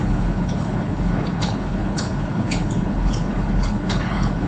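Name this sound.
clicks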